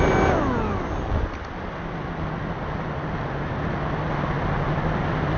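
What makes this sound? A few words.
model glider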